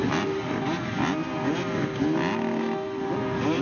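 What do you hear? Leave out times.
Several dirt bike engines revving together, their pitches rising and falling and overlapping, over a steady tone.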